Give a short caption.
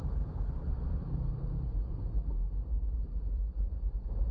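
Jeep Wrangler Rubicon rolling along a dirt trail.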